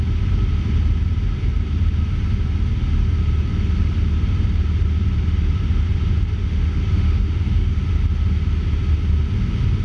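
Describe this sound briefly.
Cessna 150's four-cylinder Continental O-200 engine and propeller droning steadily in cruise, with airflow noise, heard from outside at the wing.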